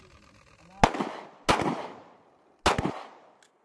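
Three shots from an M18 9 mm service pistol, the first two about two-thirds of a second apart and the third about a second later, each trailing off in a short echo.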